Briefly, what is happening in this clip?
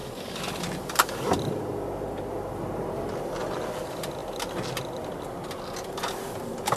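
Cabin noise of a car slowly manoeuvring on a gravel lot: a steady low running sound with scattered sharp clicks and knocks.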